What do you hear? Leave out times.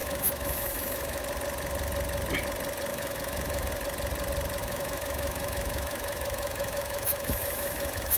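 Car engine idling steadily with a constant whine, running for a combustion-leak test of its coolant; the engine's head gasket is sound.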